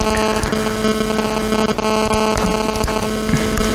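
Steady electrical mains hum with a stack of even tones, with a few faint scattered clicks from the laptop keyboard.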